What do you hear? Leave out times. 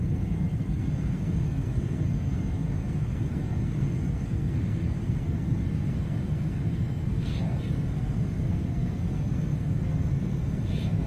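Steady low rumble inside the passenger cabin of a Boeing 777-300 descending on approach: jet engine noise and rushing air, heard through the cabin wall.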